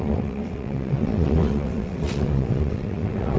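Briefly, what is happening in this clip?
Class 345 electric train running, heard from inside the carriage: a steady rumble of wheels on the track under a low hum, with a few sharp knocks.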